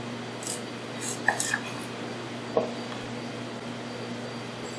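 A few faint short knocks from a chef's knife drag-cutting through a carrot on a wooden cutting board, over a steady low hum.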